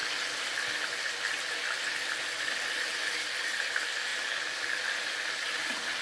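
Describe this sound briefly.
Chicken pieces sizzling steadily as they brown in hot oil in an aluminium frying pan, while a fork turns them over.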